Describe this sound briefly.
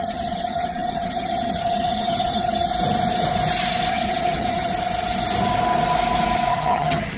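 Drilling head of a CNC plasma cutting table drilling a metal plate: the spindle motor runs with a steady whine over machine noise.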